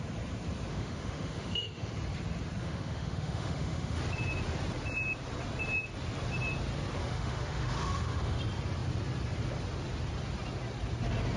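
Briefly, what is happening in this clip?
Steady outdoor rushing noise of traffic on a wet road and the flood-swollen river's fast brown water.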